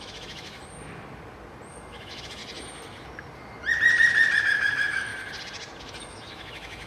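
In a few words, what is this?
green woodpecker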